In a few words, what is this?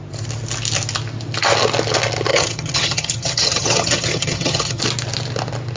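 plastic wrapper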